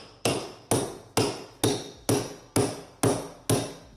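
Ten sharp, evenly spaced tool strikes, about two a second, from fastening and setting a carpet stair runner onto a stair.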